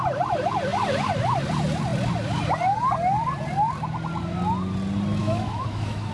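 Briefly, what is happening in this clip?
Police escort sirens.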